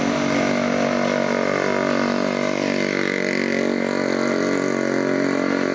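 A road vehicle's engine runs at a steady speed while driving, a loud, even drone that holds one pitch throughout.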